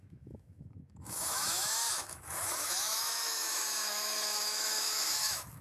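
Kobalt 40V brushless cordless chainsaw starting up about a second in and cutting cedar wood, its motor whine dropping and recovering in pitch under load. It then runs steadily and cuts off suddenly near the end.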